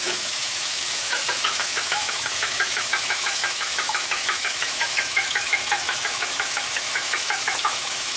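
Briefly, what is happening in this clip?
Bitter melon, tofu and pork sizzling in a frying pan while a wooden spatula stirs and scrapes them.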